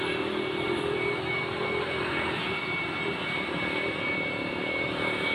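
Handheld electric air blower running steadily at full speed, blowing dust out of the inside of an opened photocopier: a loud rush of air under a motor hum and a thin, steady high whine.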